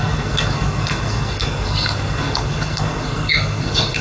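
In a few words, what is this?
monkey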